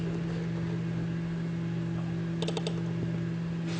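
A computer mouse button double-clicked: a quick cluster of four sharp clicks about two and a half seconds in, over a steady low hum.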